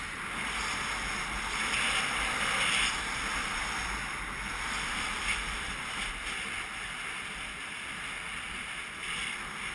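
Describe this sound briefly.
Skis sliding and scraping over packed snow, with wind rushing past a GoPro's microphone.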